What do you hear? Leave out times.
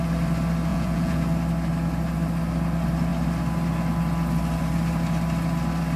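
Tracked rice combine harvester running steadily while it cuts and threshes rice, its engine and machinery making an even, unbroken drone with a strong low hum.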